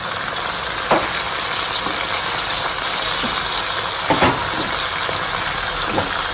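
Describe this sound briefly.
Chicken and butternut squash curry sizzling in a hot frying pan as spinach leaves are added, the sizzle slowly growing louder.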